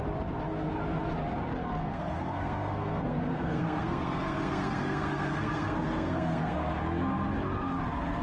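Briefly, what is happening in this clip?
Drift car's engine heard from inside the stripped cabin, revving up and down over and over while sliding.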